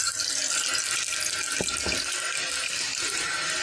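Hot cooking oil sizzling steadily in a pressure cooker pot, with fine crackling and a couple of sharper clicks about two seconds in.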